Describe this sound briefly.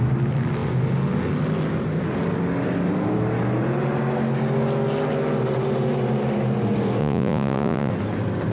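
Several dirt-track race cars running laps together, their engines revving up and down so that the pitch rises and falls throughout.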